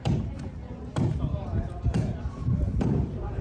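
Axes biting into wooden logs in an underhand chop, two choppers swinging in turn: five heavy strikes, about one a second, the last two the loudest.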